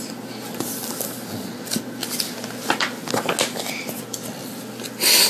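Close handling noise on the recording device: a scattering of small clicks and rustles, with a louder short rustle about four and a half seconds in.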